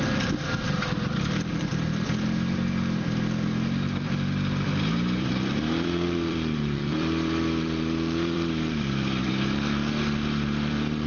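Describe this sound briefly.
Engine of an off-road dune vehicle driving over sand, running under load, with its pitch rising and falling as it revs up and eases off several times.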